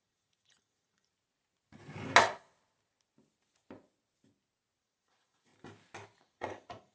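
Old metal hand drill handled on a wooden workbench: one loud knock as it is set down about two seconds in, then a few lighter knocks and clunks of metal and wood near the end.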